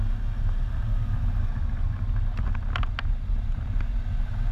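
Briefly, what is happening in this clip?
Quad ATV engine running steadily while riding a rough, muddy trail, under heavy wind rumble on the handlebar-mounted microphone.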